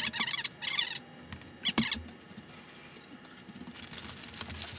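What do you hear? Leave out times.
Stiff butcher paper rustling and crinkling as it is folded and wrapped around a brisket, with hands pressing and smoothing it. A few sharp knocks on the counter.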